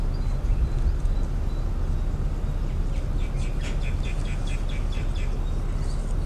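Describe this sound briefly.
A steady low rumble of background noise, with small birds chirping faintly.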